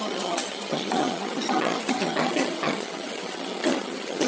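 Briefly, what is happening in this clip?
Butcher's cleaver chopping goat meat and bone on a wooden log chopping block.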